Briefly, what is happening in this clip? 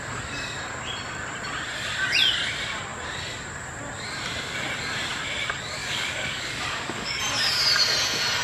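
Birds calling over a steady high-pitched background hum.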